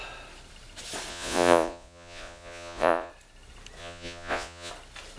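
Handling noise from things being moved about on a workbench: a short faint squeak, a rustling scrape about a second in, a sharp knock a little past halfway, then a few light clicks.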